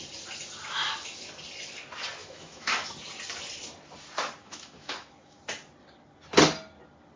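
A rushing noise for the first few seconds, then a run of short, sharp knocks and clicks, the loudest one near the end.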